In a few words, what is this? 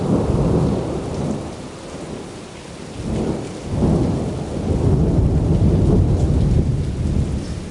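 thunder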